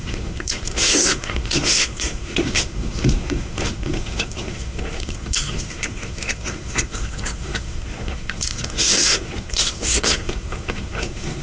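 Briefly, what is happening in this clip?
Close-miked eating: a person chewing mouthfuls of rice and curry eaten by hand.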